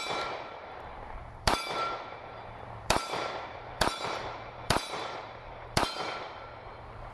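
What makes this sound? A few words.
pistol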